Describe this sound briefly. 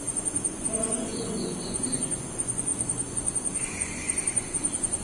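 Insect chirping: trains of rapid, high-pitched pulses repeating through the quiet.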